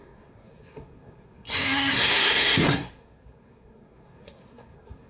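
Cordless drill/driver running once for a little over a second, driving a screw that fastens the pull-out trash can slide to the wooden cabinet floor. It gets louder about half a second into the run and stops with a low thump. Faint handling clicks come before and after.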